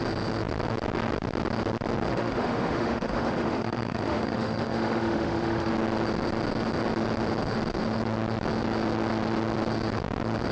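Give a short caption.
Electric motor and propeller of a Durafly Tundra RC plane running steadily in flight, heard from the onboard camera: a steady hum with a high whine over wind rush.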